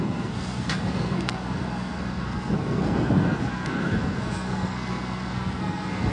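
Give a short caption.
Diesel engine of a yellow Optare Versa single-deck bus running with a steady drone as the bus pulls round and drives toward the camera.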